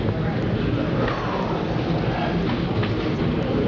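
A loud, steady rumbling roar on an amateur street-level videotape's soundtrack as the hijacked airliner strikes the tower and the fireball erupts, with onlookers' voices crying out faintly.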